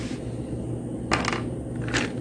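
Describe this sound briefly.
Wax crayon rubbing back and forth on paper as a large area is coloured in: a steady scratchy sound over a low hum.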